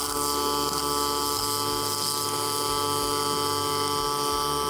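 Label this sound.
welder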